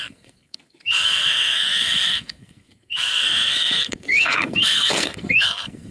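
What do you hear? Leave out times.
Black-winged kites calling at the nest.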